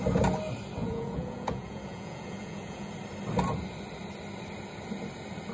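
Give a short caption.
Bambu Lab P1S 3D printer running through its nozzle cooldown and self-cleaning, with fans running steadily and stepper motors driving the toolhead.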